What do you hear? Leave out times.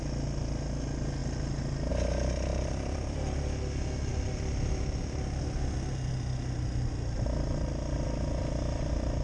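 Quad bike (ATV) engine running while being ridden along a dirt track. The engine note steps up and down a few times.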